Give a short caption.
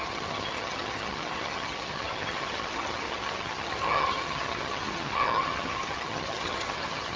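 Steady rush of running water.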